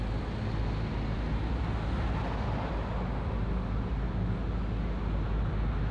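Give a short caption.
Steady road traffic noise: motor vehicles running past with a low engine hum.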